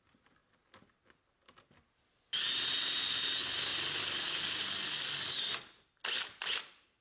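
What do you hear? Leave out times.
Cordless drill boring a hole through a strip of high-purity copper bar laid on a wood block. A few faint clicks of handling.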